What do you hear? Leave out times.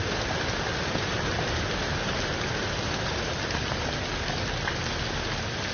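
Steady rain falling under a tree.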